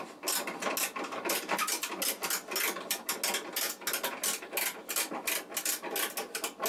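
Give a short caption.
Reset key being worked in the lock of a Notifier NBG-10 fire alarm pull station: continuous rapid metal clicking and rattling, broken by a few short high-pitched ringing tones.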